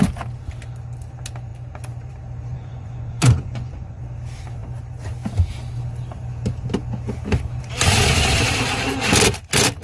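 Small cordless power driver with a 7 mm socket running a mounting bolt down for about a second and a half near the end, then a short second burst. Earlier come a couple of sharp knocks from the tool and parts being handled, over a steady low hum.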